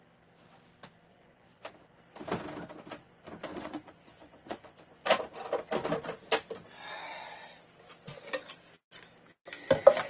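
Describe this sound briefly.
Things are handled and set down on a kitchen counter, with clicks, clatter and a sharp knock.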